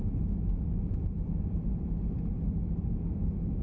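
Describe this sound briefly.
Inside the cabin of an Airbus A320 rolling down the runway after touchdown: a steady, loud, deep rumble of the engines and the wheels on the runway as the plane slows.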